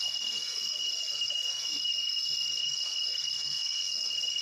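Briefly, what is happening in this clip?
A chorus of cicadas droning in tropical rainforest, a steady high-pitched whine made of two unbroken tones.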